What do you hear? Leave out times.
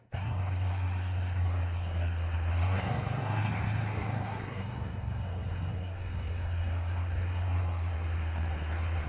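Vehicle engine drone and road noise heard from inside a moving vehicle.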